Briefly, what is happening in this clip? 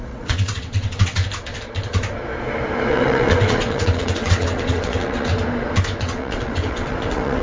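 Typing on a computer keyboard.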